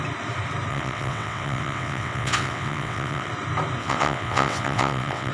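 Onion-tomato masala frying in a non-stick pan with a steady hiss, with a sharp click partway through and a wooden spatula stirring and scraping the pan in short strokes near the end.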